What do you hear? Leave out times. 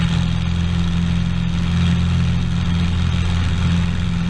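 Rotec radial engine of a Nieuport 28 replica running with its propeller turning: a loud, steady low drone.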